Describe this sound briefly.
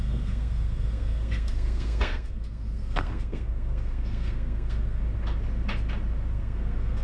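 Bus under way: a steady low rumble of engine and road, with frequent short rattles and knocks.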